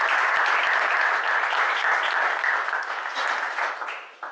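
Audience applauding, loud at first and then thinning out, dying away about four seconds in.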